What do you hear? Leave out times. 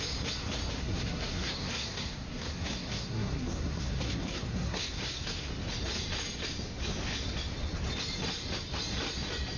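Freight cars of a Union Pacific manifest train rolling past close by: a steady low rolling noise of steel wheels on rail, with a constant run of rapid clicks from the wheels over the track and a high metallic hiss on top.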